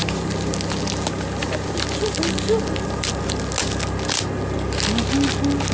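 Plastic mailer bag being torn and pulled open by hand: crinkling with several sharp crackles, the loudest about three and a half seconds in and again near the end, over a steady low hum.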